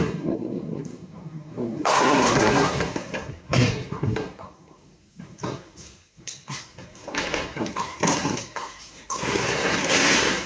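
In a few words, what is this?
bowling alley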